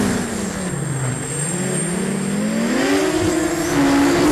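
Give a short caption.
Emax 2204 brushless motors spinning 6045 props on an FPV250 quadcopter in flight, recorded on the craft itself.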